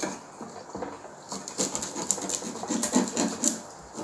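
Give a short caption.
Kitchen tap running into a steel sink in two bursts.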